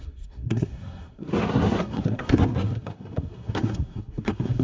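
Firewood logs knocking against each other and against a plastic sled as the load is tipped out onto a pile. A few single knocks come first, then a longer tumbling clatter starts about one and a half seconds in.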